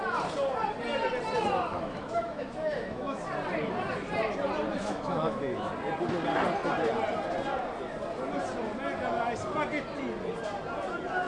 Taranto Market
WLD, Taranto, Market, Fadini, people, voices, traffic
Taranto, Italy, 11 July